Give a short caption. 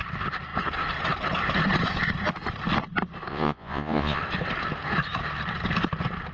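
Close-up melee in steel armour heard from a chest-mounted camera: a steady muffled rumble from the camera housing rubbing against armour and clothing, with scuffling and sharp clanks of steel on steel scattered through.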